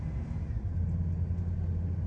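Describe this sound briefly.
Tour bus engine running as the bus drives along.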